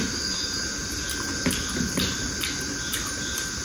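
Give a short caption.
Eating sounds from hand-eating a plate of rice and roasted chicken wings.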